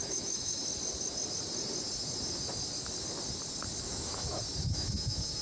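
Steady high-pitched insect chorus, with a pulsing trill running through it, and a few faint low bumps near the end.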